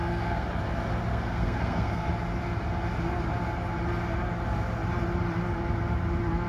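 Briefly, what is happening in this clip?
John Deere 4450's six-cylinder turbo diesel working steadily under load, driving a John Deere 3970 pull-type forage chopper whose cutterhead and blower run continuously as it chops hay from the windrow into the wagon. An even machine hum with constant tones.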